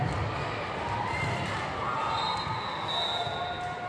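Court sounds in a gym: a ball bouncing on the floor and a few short high squeaks, echoing in a large hall.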